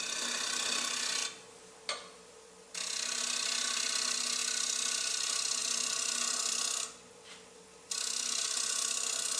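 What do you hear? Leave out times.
A bottom feeder bowl tool cutting the inside of a basswood bowl turning on a lathe, peeling off shavings with a rough, steady rasping hiss.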